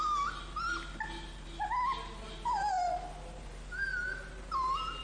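Puppy whimpering and yelping in a string of short high cries, one sliding down in pitch about halfway through, in pain as a mango worm (tumbu fly larva) is squeezed out of its skin.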